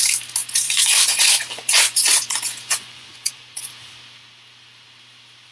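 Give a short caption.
Foil wrapper of a trading-card pack being torn open and crinkled by hand.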